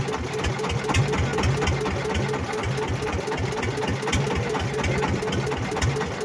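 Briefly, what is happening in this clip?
Small fishing boat's engine running steadily, a fast, even chugging throughout.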